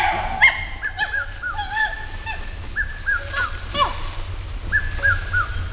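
A group of chimpanzees pant-hooting together in a chorus. Loud, high, harmonic screaming calls come right at the start, followed by many shorter overlapping calls from several animals that rise and fall, over a low rumble.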